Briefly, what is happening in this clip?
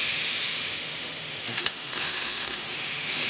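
Steel square tubing clinking and knocking as it is handled and fitted, over a steady factory hum.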